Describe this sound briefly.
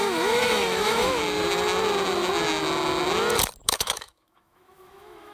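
Walkera Rodeo FPV quadcopter's motors and propellers whining close to the onboard camera, the pitch wavering up and down as it is flown low and fast.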